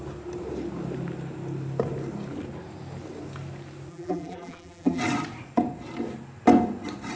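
A wooden spoon stirring and scraping thick lentil-and-spice masala around a metal cooking pot, with sharp knocks of the spoon against the pot in the second half, loudest about six and a half seconds in. The gravy is kept moving so the masoor dal doesn't catch on the bottom.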